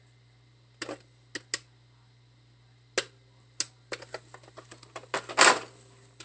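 Handling noise close to the microphone: a few separate clicks and taps, then a busier run of small taps and rustles with two louder knocks near the end.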